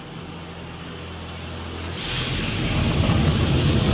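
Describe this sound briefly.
Automatic car wash heard from inside the car.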